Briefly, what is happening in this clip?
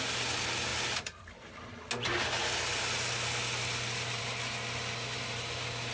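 Electric pool pump running steadily with a low motor hum.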